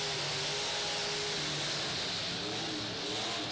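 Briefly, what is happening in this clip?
Several full-size demolition derby cars' engines revving hard at once, their pitches rising and falling against each other, loud and unbroken.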